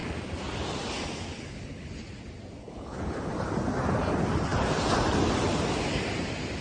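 Ocean surf breaking and washing up a sand beach, with wind buffeting the microphone. The wash dips briefly, then swells to its loudest as a wave breaks about three and a half to five and a half seconds in.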